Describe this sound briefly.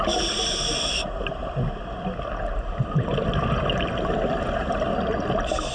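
Scuba diver breathing through a regulator underwater.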